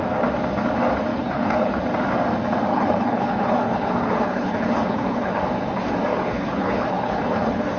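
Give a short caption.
A 12-foot heavy-duty lathe running steadily: an even mechanical hum with a couple of held low tones that do not change.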